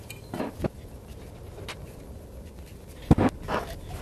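Handling noise from a fuel pump hanger being worked on at a wooden workbench: scattered light clicks and knocks of its plastic and metal parts, with one sharp knock a little over three seconds in, the loudest.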